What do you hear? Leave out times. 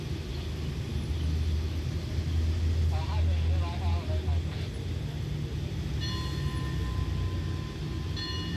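A diesel-electric train at a station.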